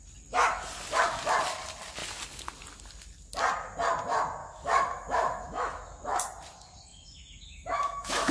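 A dog barking repeatedly in short bursts, about two a second, with a pause in the middle. Near the end there are a few sharp splashes in the water.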